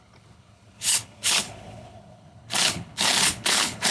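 Cordless impact driver hammering in short bursts as it drives the transmission pulley guard screws back in: two bursts, then after a pause five more in quick succession.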